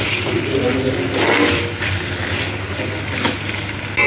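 Spoon stirring and scraping chicken pieces in a metal wok, ending in several quick clanks against the pan about four seconds in.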